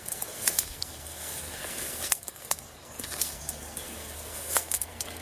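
Footsteps through tall weeds and brush, with the plants rustling and brushing past. Scattered irregular crackles and snaps run through it.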